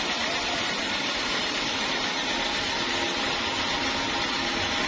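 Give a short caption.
Large sawmill band saw running steadily as its blade cuts lengthwise through a teak log, an even, unbroken machine noise.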